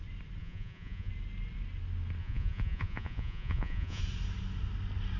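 Car driving on a wet road: a steady low engine and road hum, a few sharp clicks or rattles in the middle, and a hiss of tyre noise that starts suddenly about three and a half seconds in.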